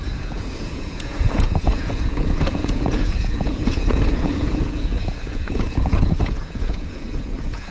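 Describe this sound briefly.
Mountain bike, a YT Capra, clattering down a rough, rooty and rocky descent: a constant run of irregular knocks and rattles as the tyres and frame take the hits, over a low rumble of wind and ride noise on the microphone.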